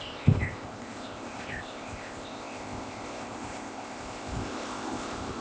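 Wind buffeting the microphone over a steady wash of sea surf, with a couple of low wind thumps about half a second in.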